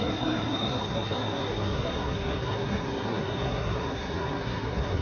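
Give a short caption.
Metro train running along a station platform.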